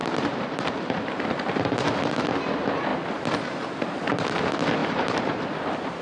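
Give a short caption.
Fireworks display: aerial shells bursting one after another, a rapid, irregular run of sharp bangs with crackling between them.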